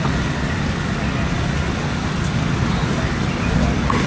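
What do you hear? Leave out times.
Steady background rumble of traffic with indistinct distant voices, broken by a few isolated sharp knocks, typical of a tennis ball being struck or bounced on court.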